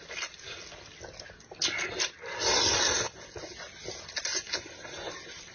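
A person slurping long starch noodles out of spicy broth, close up. Loud slurps come just after the start, a longer one about two and a half seconds in, and another near the end, with small wet mouth clicks between them.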